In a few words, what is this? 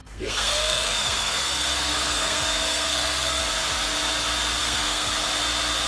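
router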